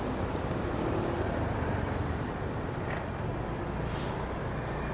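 Steady city road traffic: a continuous mix of engines and tyres from passing vehicles.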